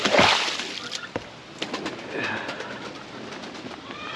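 A short splash of water being poured out onto the ground, about a second long, followed by pigeons cooing and a few other bird calls.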